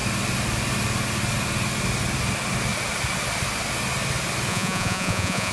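Motorboat engine running steadily at speed while towing a parasail, with a constant rush of wind and water.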